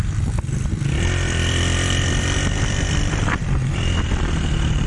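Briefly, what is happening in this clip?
Motorcycle engine running while riding downhill.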